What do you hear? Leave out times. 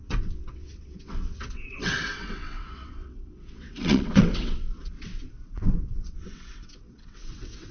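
Clunks and knocks of a tractor seat's suspension base being handled and set down.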